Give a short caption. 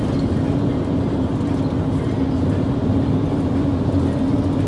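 Steady road and engine noise inside a moving vehicle at cruising speed, a loud low drone with a constant hum.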